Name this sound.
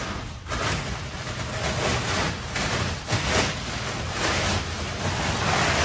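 plastic sheet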